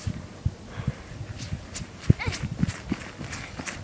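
Footsteps crunching in snow at a walking pace: an irregular run of short crunches and soft thuds, with one brief rising pitched sound a little past halfway.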